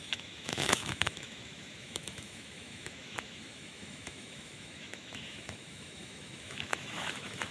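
Dry grass stems of a bird's nest rustling and crackling as they are handled close to the microphone, in a bout about half a second in and another near the end.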